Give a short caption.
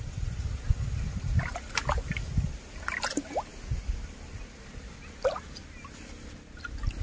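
Shallow stream water disturbed by a hand net.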